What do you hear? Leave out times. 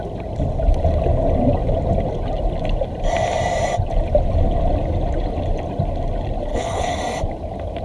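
Underwater breathing through a diver's double-hose scuba regulator.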